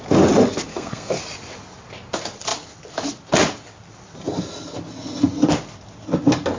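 Irregular knocks, clicks and rustles of hands-on work: flattened cardboard laid on a concrete floor, footsteps, and the plastic rear bumper cover being worked loose from the car body. The sharpest knocks come about three seconds in and again near the end.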